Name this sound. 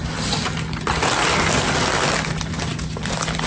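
plastic bag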